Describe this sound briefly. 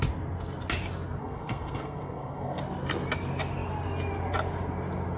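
A few short, sharp knocks or clicks.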